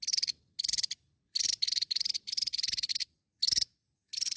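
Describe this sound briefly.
Javan tesia singing.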